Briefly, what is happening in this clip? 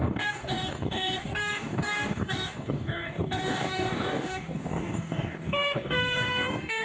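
Basuri telolet horn on a tour bus playing a quick tune of pitched toots, note after note with a few short gaps, over engine and road noise.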